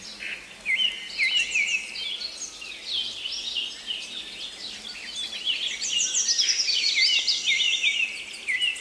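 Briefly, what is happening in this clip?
Several songbirds singing at once, overlapping chirps and warbled phrases.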